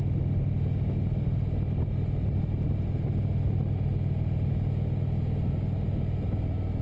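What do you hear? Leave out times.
Indian V-twin motorcycle engine running at highway cruising speed.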